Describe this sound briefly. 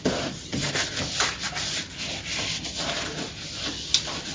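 Paper towel rubbing over a coffee roaster's stainless-steel panel in quick, uneven wiping strokes.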